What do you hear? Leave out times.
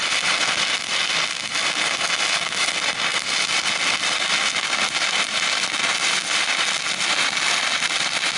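Stick (manual arc) welding.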